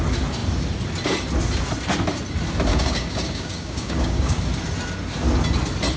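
Coil-fed metal stamping press line running, with a steady heavy machine drone and repeated irregular metallic clanks and clinks.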